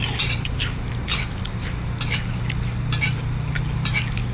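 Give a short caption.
Metal spatula scraping and clinking against a steel wok, stirring dried rice frying in oil.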